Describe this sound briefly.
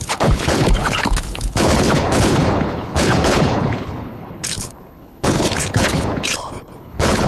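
Heavy automatic gunfire: rapid bursts of rifle shots, nearly continuous.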